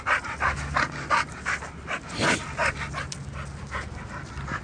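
Pit bull panting rapidly with its mouth open, about three breaths a second, with one louder breath about halfway through; the dog is winded from running and playing.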